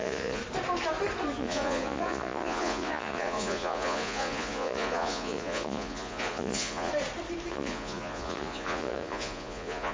market hall, Torun Poland
sounds from the Torun market halls